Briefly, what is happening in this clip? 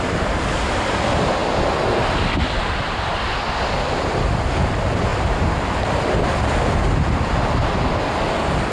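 Ocean surf breaking and washing against a rocky lava shoreline, with wind buffeting the microphone in a steady low rumble.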